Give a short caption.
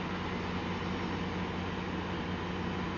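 Hitachi ZX690LCH-6 hydraulic excavator working under load: its diesel engine drones steadily along with hydraulic noise.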